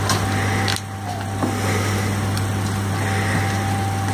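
A steady low hum, with a few light clicks and scrapes as a plastic measuring spoon digs butter out of a plastic tub.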